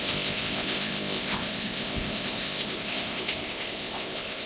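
Onion, celery and bell pepper sauteing in a pan: a steady, even sizzle with a constant low hum underneath.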